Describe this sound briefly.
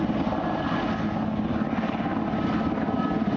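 Aérospatiale AS332 M1 Super Puma, a twin-turboshaft military helicopter, flying overhead: continuous loud rotor and turbine noise.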